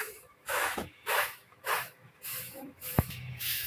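A short grass broom sweeping straw scraps across a brick floor in repeated swishes, about one to two a second. There is a sharp knock about three seconds in.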